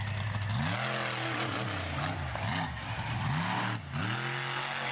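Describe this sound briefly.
Monster truck engine revving hard, its pitch rising and falling again and again as the truck jumps the crushed cars.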